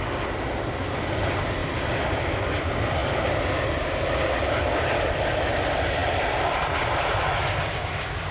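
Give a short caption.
Jet engine noise from a Boeing 737-800's CFM56-7B turbofans as the airliner comes in to land.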